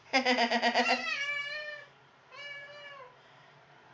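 House cat meowing twice while held on its back and handled: first a long, loud meow with a quick quaver that falls away at the end, then a shorter, quieter one. The meows are protests at being held belly-up.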